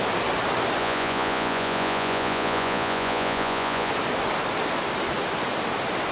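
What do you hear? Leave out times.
Steady, even rushing roar of a waterfall, with no change in level.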